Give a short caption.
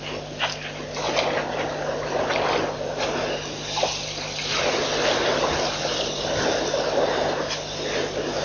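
African elephants drinking at a waterhole.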